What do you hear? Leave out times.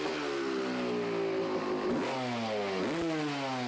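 1987 Honda CR250R's single-cylinder two-stroke engine running through a freshly repacked and polished Pro Circuit silencer.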